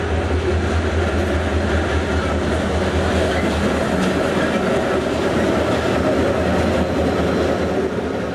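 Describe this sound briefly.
Aurizon (QR National) CLP-class diesel locomotive CLP11 running light engine, its deep, steady engine drone growing louder as it approaches and passes.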